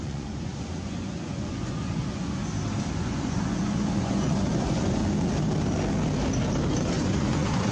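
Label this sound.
vehicle engine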